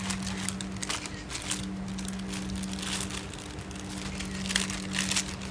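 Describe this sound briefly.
Clear plastic packaging bags crinkling as they are handled and opened, in scattered bursts.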